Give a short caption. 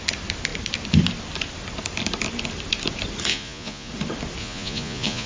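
Light, irregular plastic clicks and taps of a NECA RoboCop action figure being handled, its legs and arms moved at the joints.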